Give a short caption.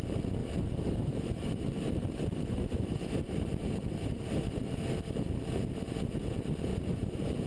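Steady rush of wind and road noise from a 2005 Honda CBR600F4i cruising at highway speed, with its inline-four engine running steadily underneath, heard from a microphone mounted low on the bike.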